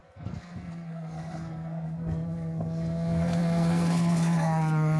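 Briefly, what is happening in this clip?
Rally car engine held at high revs on a gravel stage, its steady note growing louder as the car approaches.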